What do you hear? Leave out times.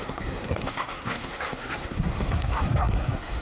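German shepherd panting hard as it runs through dry grass during a retrieve, with repeated short rustles and footfalls.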